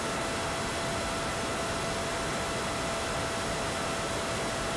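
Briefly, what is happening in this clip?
Electric motor and propeller of a Go Discover FPV model plane heard through its onboard camera: a steady whine over a loud hiss.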